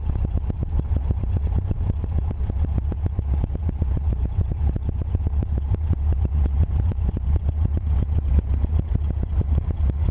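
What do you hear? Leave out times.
Cessna 172 Skyhawk's engine and propeller heard from inside the cabin, droning steadily at low power while taxiing.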